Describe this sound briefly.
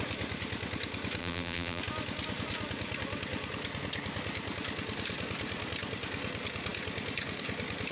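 Stationary engine powering a band-saw mill, running steadily with a rapid even beat while the saw is not cutting.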